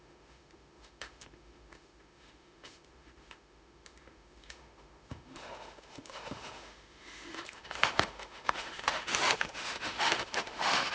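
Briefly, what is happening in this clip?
Close-up eating of McDonald's french fries: faint chewing and mouth clicks.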